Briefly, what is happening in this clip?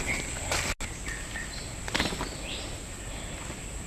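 Steady high-pitched insect drone in forest undergrowth, with a few short bird chirps and scattered rustles of footsteps in dry leaf litter.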